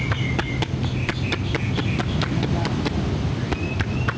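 Rhythmic percussion of a masseur's joined hands chopping on a bare back, in sharp slaps at about four a second, with a brief pause about three seconds in.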